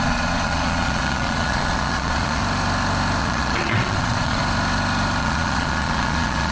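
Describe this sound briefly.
A small air compressor running steadily with a constant hum, filling the autoclave chamber with air as its pressure rises toward the 0.4 MPa setting.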